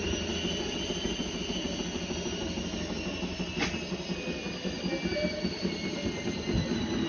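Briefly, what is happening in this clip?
Indesit front-loading washing machine on its spin.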